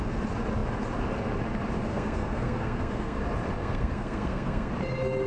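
Steady, loud rumble of a subway train running through the underground station. About four and a half seconds in, a marimba-like chime of held notes begins over it.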